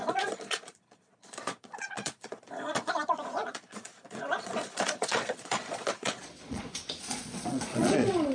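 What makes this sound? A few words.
packing tape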